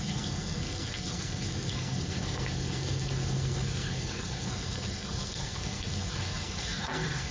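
Toy sink's faucet running a thin trickle of water into its plastic basin, dripping and splashing steadily over a low steady hum. A sharp knock about six and a half seconds in.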